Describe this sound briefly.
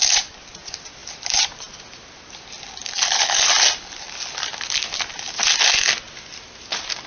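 Gift-wrap paper tearing and crinkling in several short rips as a small wrapped present is opened.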